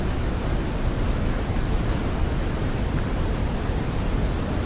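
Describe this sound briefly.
Crickets chirring in a steady, high-pitched trill.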